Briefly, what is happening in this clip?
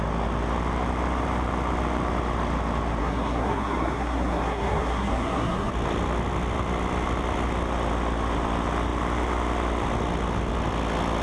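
Paramotor engine and propeller running steadily in flight, a continuous drone whose pitch wavers slightly now and then.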